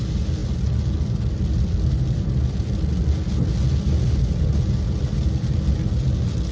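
Steady road noise inside a moving car's cabin: a low rumble with tyre hiss from the wet road surface.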